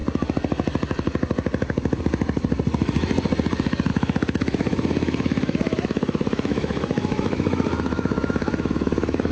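Motorcycle engine running at low, steady speed, its exhaust beating in rapid, even pulses.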